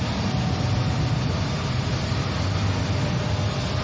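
Granite polishing line machinery running: a loud, steady noise with a strong low hum.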